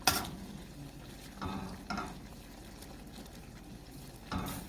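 Metal tongs clinking against a stainless steel pan as miki noodles are tossed and stirred: a sharp clink shortly after the start and a few more near the end, over a faint steady hiss from the cooking noodles.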